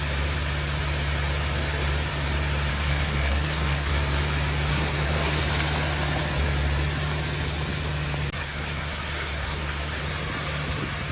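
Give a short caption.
Komatsu D20P bulldozer's diesel engine running with a steady low drone.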